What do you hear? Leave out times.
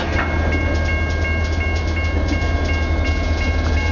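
Freight cars rolling past at close range.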